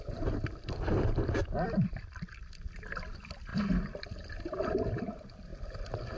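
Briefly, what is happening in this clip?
Seawater sloshing and gurgling around a waterproof camera moving at and just below the surface, with an irregular, muffled underwater wash.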